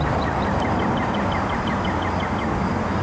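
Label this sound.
light aircraft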